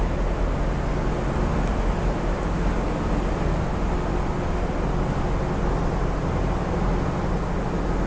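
Loud, steady rumble and roar of engines and machinery aboard a car ferry, with a low, even hum and no changes in pitch.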